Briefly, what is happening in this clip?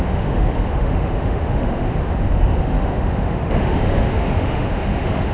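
Wind buffeting the microphone over the steady rush of ocean surf breaking on rocks.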